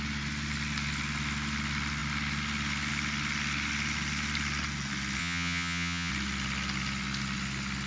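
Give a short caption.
John Deere tractor's diesel engine running steadily as it drives a rotor muck spreader, with a steady hiss over the engine note.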